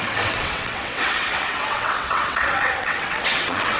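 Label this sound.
whistle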